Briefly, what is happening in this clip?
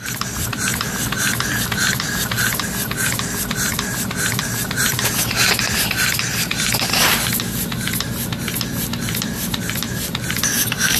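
Small four-column reversing steam engine running on low-pressure compressed air, its exhaust puffing in a fast, even rhythm with each stroke.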